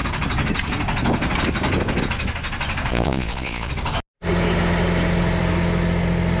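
Fishing boat's engine running steadily. The sound drops out for a moment about three and a half seconds in, then returns as an even engine drone with the wash of the boat's wake.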